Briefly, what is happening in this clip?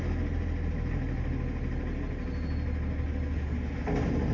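Compressed-natural-gas automated side-loader garbage truck running with a steady low engine rumble.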